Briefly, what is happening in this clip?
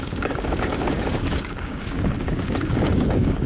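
Mountain bike riding a bumpy dirt trail.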